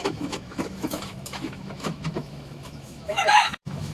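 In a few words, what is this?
chicken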